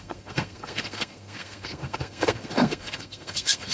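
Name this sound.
woodworking handling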